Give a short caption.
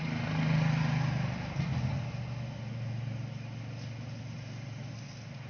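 Motor vehicles passing.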